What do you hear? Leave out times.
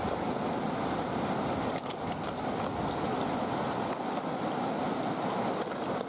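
Heavy rain pouring onto wet paving and puddled ground, a loud steady hiss.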